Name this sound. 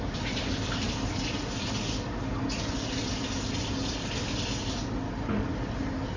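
water tap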